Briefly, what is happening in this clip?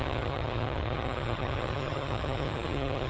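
Pacific National freight train hauled by three diesel-electric locomotives, NR110 leading, approaching with a steady engine rumble that slowly grows louder as it nears.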